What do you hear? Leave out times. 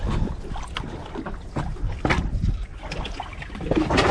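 Small waves lapping and slapping irregularly against the hull of a drifting boat, with a steady low rumble of wind on the microphone.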